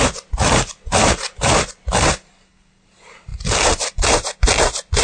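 Heavy slubby Japanese selvedge raw denim (15.5 oz, sanforized) rubbed against itself by hand: swishing strokes about two a second, in two runs of about five with a pause of half a second in between. The sound is smooth, without the rumbly, harsh, gritty noise typical of slubby textured denim.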